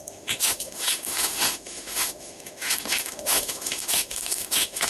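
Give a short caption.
Glossy slime being kneaded, folded and stretched by hand.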